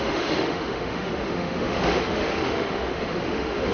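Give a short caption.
R211A New York City subway train pulling out of an underground station.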